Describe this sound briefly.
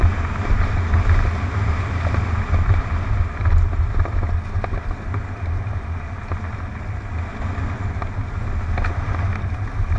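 Wind buffeting a helmet-mounted camera's microphone during a fast mountain-bike descent on a dirt trail, over the rumble of the tyres and the knocks and rattles of the bike on bumps.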